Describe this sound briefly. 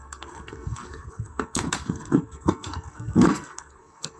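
Stiff plastic weaving tape crackling and rustling in short, irregular crackles as its strands are bent and tucked into the woven edge of a tray.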